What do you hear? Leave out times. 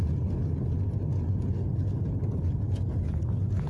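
Steady low rumble of a car in motion heard from inside the cabin: engine and tyre noise holding an even level throughout.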